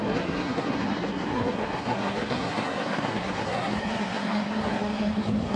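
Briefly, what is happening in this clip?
Empty double-stack intermodal well cars of a freight train rolling past, the wheels clattering over the rail joints, with a steady hum under the clatter.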